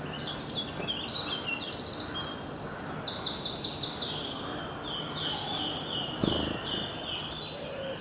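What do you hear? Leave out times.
Woodland birdsong chorus.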